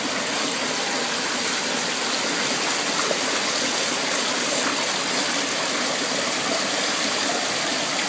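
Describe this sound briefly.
Water running steadily into a garden fish pond, an even splashing that does not change.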